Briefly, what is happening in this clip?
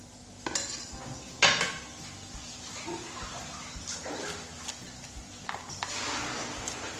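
Plastic bowls and a corn cob knocking on a tabletop as they are set out.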